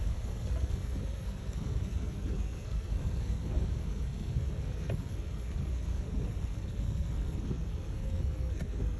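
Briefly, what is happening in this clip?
Heavy rain drumming on a car's roof and windscreen, heard from inside the cabin over the steady low rumble of the car.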